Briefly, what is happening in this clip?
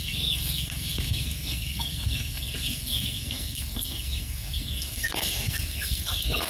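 Chickens clucking faintly, with many short high chirps throughout.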